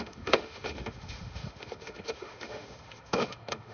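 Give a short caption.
Scattered clicks, knocks and scrapes of a strap wrench being worked around the metal canister of a spin-on hydraulic filter on a mini excavator.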